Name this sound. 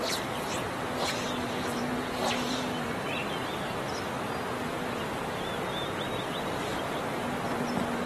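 ambient noise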